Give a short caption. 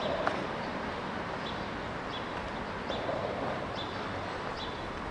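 Outdoor city street ambience while walking.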